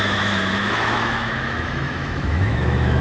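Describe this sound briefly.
Car engines running at a steady low hum.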